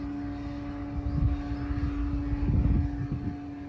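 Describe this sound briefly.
Steady, even drone of a distant engine.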